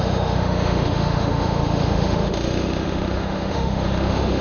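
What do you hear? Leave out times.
Minibike engine running steadily under way, its pitch rising and falling with the throttle.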